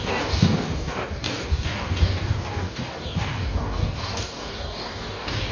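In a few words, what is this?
horse hooves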